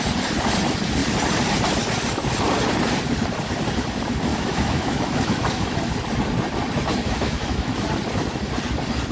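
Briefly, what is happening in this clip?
A moving passenger train heard from an open coach window: a steady rumble and rush of wheels on the rails with occasional clacks, growing gradually quieter over the stretch.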